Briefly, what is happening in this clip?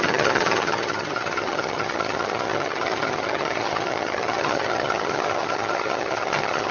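UTB 650 tractor's diesel engine running with a steady clatter, heard in several takes that switch abruptly.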